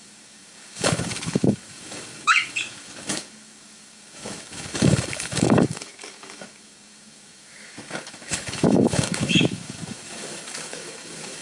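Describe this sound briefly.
Pet budgerigars' wings flapping in four short bursts as they take off and fly, with a couple of brief chirps.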